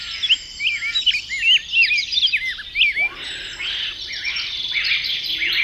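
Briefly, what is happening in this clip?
Many birds chirping and singing together, a dense chorus of short, high, quick chirps.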